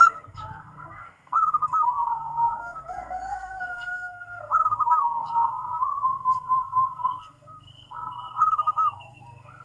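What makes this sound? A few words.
zebra dove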